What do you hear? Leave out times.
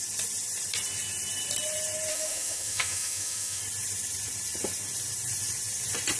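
A small knife clicking now and then as a green vegetable is peeled by hand, over a steady hiss.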